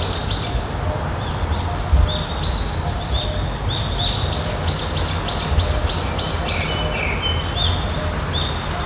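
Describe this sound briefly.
Several wild birds chirping and trilling in short repeated phrases, over a steady low rumble of wind.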